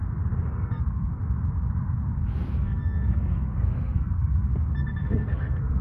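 Handheld metal-detecting pinpointer sounding as it is passed over a clump of soil. A tone cuts off at the start, followed by a short blip, a half-second tone and then a quick run of beeps, signalling a metal target in the clump. Wind rumbles on the microphone underneath.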